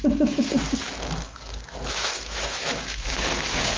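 Plastic bag crinkling and rustling as it is pressed and moved, after a few brief vocal sounds near the start.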